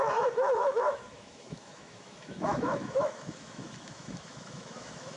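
A dog yelping in a quick run of high, repeated cries lasting about a second, then another short burst of yelps about two and a half seconds in. A motorbike engine grows louder toward the end.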